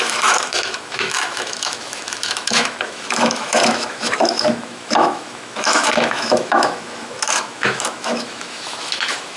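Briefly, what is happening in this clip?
Hand brace driving an adjustable expansive bit through a wooden board, the cutter scraping and crackling as it bores a 1 1/8-inch hole.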